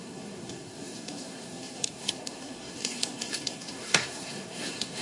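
Light clicks and taps of a small die-cast metal model car being handled, then a sharper knock about four seconds in as it is set down on the table.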